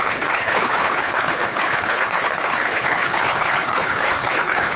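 A congregation applauding, many people clapping at once in a steady patter.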